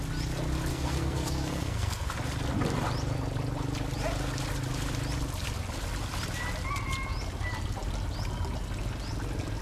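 Water splashing and trickling as an elephant is scrubbed down in a river, over a low steady drone, with short high chirps repeating throughout.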